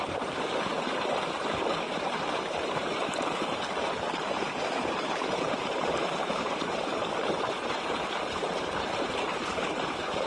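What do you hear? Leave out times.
Steady rush of water pouring from an inflow pipe into a pond.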